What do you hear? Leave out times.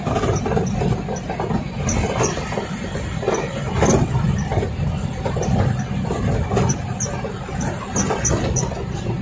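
Dump truck loaded with fill soil, heard from inside its cab while driving: the engine runs steadily under road noise.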